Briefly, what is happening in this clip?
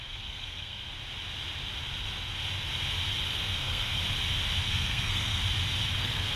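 Motorcycle engine running at road speed with wind rushing over the bike-mounted camera, a low engine rumble under a steady hiss.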